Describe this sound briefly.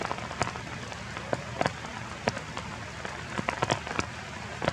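Steady rain falling on leaves: an even hiss with many separate drops ticking close by all through.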